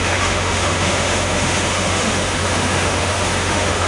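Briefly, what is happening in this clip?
Multi-crop thresher running steadily while shelling maize, a continuous machine hum with rattling.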